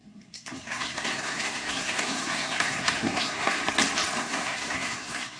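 Audience applauding, starting about half a second in and fading away near the end.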